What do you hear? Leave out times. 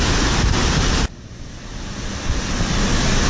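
Rushing water of a rocky stream and waterfall: a steady, loud rush of white noise.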